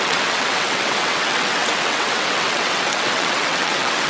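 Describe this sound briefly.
Fast, shallow river rushing over gravel riffles: a steady, even rush of water.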